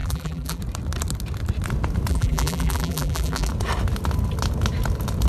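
A knife slicing a peeled banana into pieces that drop into cut-open drink cans: a run of small irregular clicks and crinkly rustling.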